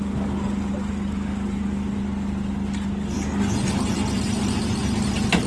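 Petrol pump humming steadily while the fuel nozzle is worked at a car's filler, with a hiss rising about three and a half seconds in and a few sharp clicks near the end.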